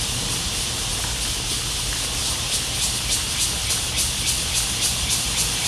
淡水海關碼頭, New Taipei City - Facing the river
At the quayside, Cicadas cry, The sound of the river, Traffic Sound
Zoom H2n MS+XY
New Taipei City, Taiwan